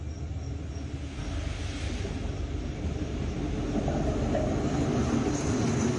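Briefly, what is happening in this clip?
An approaching diesel-electric passenger train, its low rumble growing steadily louder until the orange locomotive runs past at the platform.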